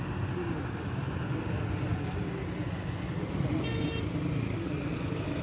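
Engines of road rollers and asphalt-laying machinery running steadily, with a short horn toot about three and a half seconds in.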